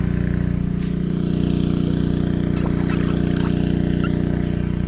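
An engine idling with a steady low drone that holds one unchanging pitch, with a few faint light clicks over it.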